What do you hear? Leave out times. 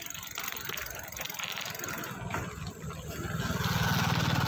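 Bicycle rolling over a rough dirt road, tyres crunching with scattered clicks and rattles from the bike.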